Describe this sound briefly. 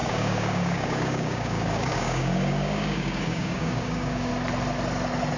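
Carbureted engine of an early Toyota pickup running cold, its pitch wavering unevenly up and down as the truck drives slowly forward.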